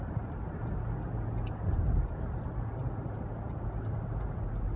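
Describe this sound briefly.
Road and engine noise of a moving car heard from inside the cabin: a steady rumble with a low hum.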